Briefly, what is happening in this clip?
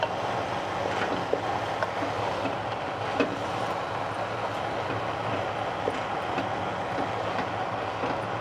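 Steady cooking hiss from the masala in an aluminium pressure cooker on the stove, with light clinks and knocks as soaked black-eyed peas are tipped in and stirred with a wooden spoon.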